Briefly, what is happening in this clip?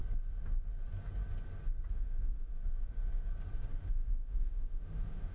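Timber truck's engine and truck-mounted loader crane hydraulics running while the grapple lifts logs onto the load: a loud, steady low rumble heard from the crane cab.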